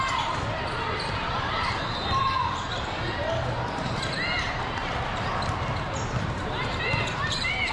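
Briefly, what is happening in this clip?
Basketball game in a large echoing hall: a ball bouncing on the court, sneakers squeaking in short chirps, and a steady background of players' and spectators' voices.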